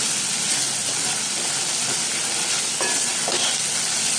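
Masala paste with roasted gram flour sizzling in hot oil in a kadai while it is stirred with a wooden spatula, with a couple of short scrapes of the spatula on the pan a little past halfway. The paste is being roasted until the oil separates.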